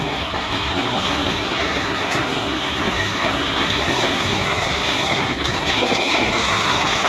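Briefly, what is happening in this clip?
Concrete pump running steadily as wet concrete is discharged from its hanging end hose onto rebar mesh, with a few brief knocks along the way.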